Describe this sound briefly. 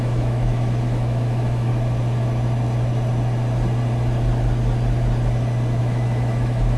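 Steady low hum and fan noise of a Commodore PC 10-II computer.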